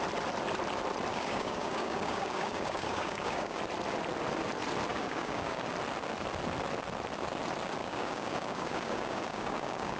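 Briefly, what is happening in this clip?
Heavy thunderstorm rain pouring down steadily, a loud, even hiss of water falling on surfaces.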